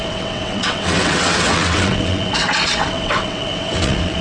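Kitchen handling noises: a short rush of noise about a second in and a few sharp clicks and knocks, over a steady high hum from kitchen equipment.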